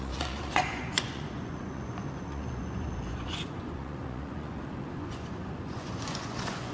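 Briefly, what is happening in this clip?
Soft rustling of shredded kraft-paper filler and cardboard as hands dig into a box.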